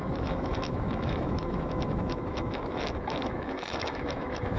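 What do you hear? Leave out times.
Wind buffeting the microphone of a bike-mounted camera while riding, over a steady rumble of tyres on pavement. Frequent small clicks and rattles come through as the bike jolts over the road surface.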